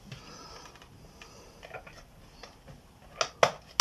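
Plastic case of a Sky modem/router being pried apart: faint ticks and scrapes, then three sharp plastic clicks close together near the end.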